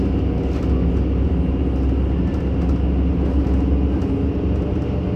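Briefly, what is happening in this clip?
NefAZ-5299 city bus under way, heard from inside the passenger cabin.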